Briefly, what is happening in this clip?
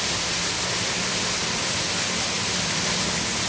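Small waterfall splashing into a rocky pool: a steady rush of falling water.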